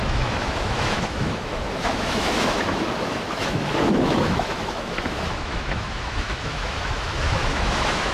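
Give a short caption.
Wind buffeting the microphone over the rush and splash of choppy open water along the hulls of an F-27 trimaran under sail.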